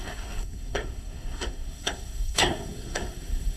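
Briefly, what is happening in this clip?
A soft rustle as a fabric pouch is handled and set down.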